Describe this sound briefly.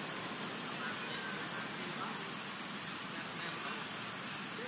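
Insect chorus in the trees, a steady unbroken high-pitched drone, over a faint low rumble of background noise.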